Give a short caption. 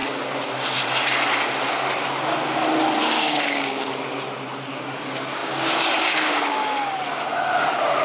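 Formula Truck racing trucks' turbo-diesel engines going by one after another on the circuit. The engine note rises and falls as they rev through the gears, and the sound swells each time a truck passes.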